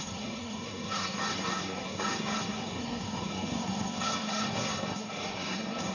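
DHAMAN-III ventilator sounding its alarm: groups of short, repeated high beeps that pause twice, over a steady low hum. The alarm is for a low breath rate.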